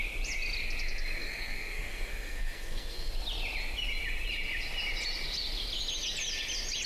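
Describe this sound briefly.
Several songbirds singing at once, their chirps and rapid trills overlapping continuously, with bursts of quick repeated notes. A steady low rumble runs underneath.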